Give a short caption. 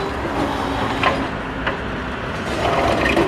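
Caterpillar hydraulic excavator demolishing a concrete building with a crusher attachment: the engine runs steadily under repeated bouts of concrete cracking and crunching and rubble falling. A few short squeals rise over the din now and then.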